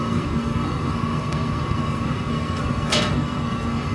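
Steady mechanical hum with a constant high whine running underneath, and one sharp click about three seconds in.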